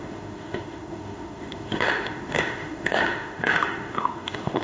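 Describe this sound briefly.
Slate pencil being bitten and crunched between the teeth.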